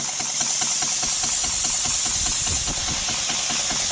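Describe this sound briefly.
Home-built model horizontal steam engine with a brass cylinder and spoked flywheel running: quick, even exhaust beats over a steady hiss.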